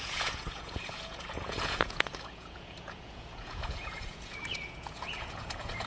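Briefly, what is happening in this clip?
Shallow water sloshing and splashing as a dog wades through it and a person shifts about in it, with a few short bird chirps in the background.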